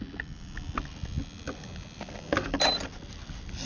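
Scattered light clicks and knocks over a low rumble of wind on the microphone, with a louder rustling scrape a little before three seconds in.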